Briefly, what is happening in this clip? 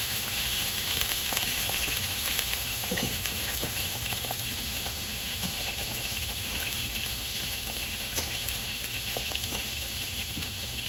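Corn tortillas soaked in birria consommé frying in hot oil in a pan.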